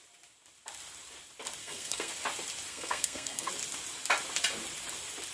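Metal spatula stirring and tossing chowmein noodles with scrambled egg in a kadai: light clicks and scrapes of the spatula against the pan over a faint frying sizzle, starting after about a second of near silence.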